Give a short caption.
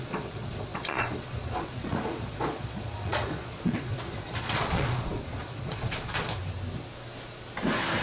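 Handling noises at a resin-pouring table: scattered sharp knocks and light clatter from a metal spreader and a resin-coated panel against the work surface.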